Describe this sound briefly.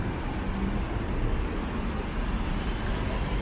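City road traffic: a steady wash of passing vehicles with the low rumble of running engines.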